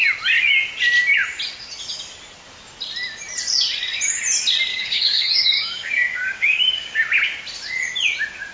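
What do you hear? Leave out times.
Many small birds chirping and singing over one another, in quick high clusters with short lulls in between.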